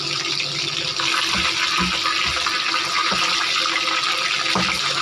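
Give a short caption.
Hot oil in an iron kadhai crackling and spitting sparsely.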